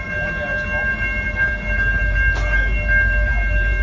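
Railroad grade-crossing warning bells ringing steadily at several fixed pitches over a low rumble, with a single sharp click about two and a half seconds in.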